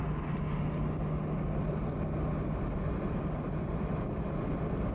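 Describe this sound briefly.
Chevrolet C5 Corvette's V8 running steadily while cruising, a constant low drone under road and wind noise coming in through the open targa roof.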